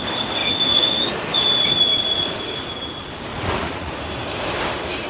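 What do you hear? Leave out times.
Freight train of autorack cars rolling past close by.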